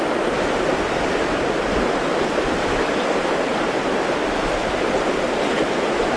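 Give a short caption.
Fast, shallow river riffle rushing over stones: a steady wash of water noise.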